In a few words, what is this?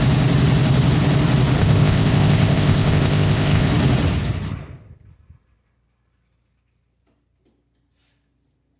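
car engine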